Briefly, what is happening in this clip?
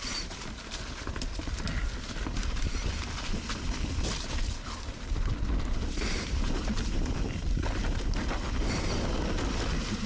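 Mountain bike rolling along a dirt trail: tyres running over dirt and roots, with frequent knocks and rattles from the bike over bumps and a steady low rumble of wind on the microphone.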